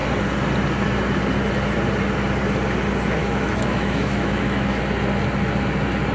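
Steady mechanical hum and rumble from a parked jet airliner on the apron, with a constant low drone underneath.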